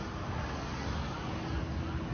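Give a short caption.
Busy street ambience.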